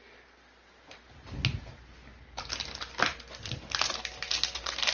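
Foil wrapper of a Pokémon booster pack crinkling as it is handled: a soft thump about one and a half seconds in, then a dense run of sharp crackles from about halfway through.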